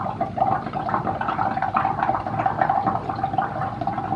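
Air blown steadily through a drinking straw into a bowl of soapy water: continuous bubbling as a mound of foam builds up.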